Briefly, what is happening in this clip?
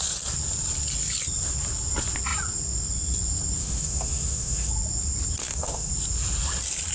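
Steady high-pitched insect drone.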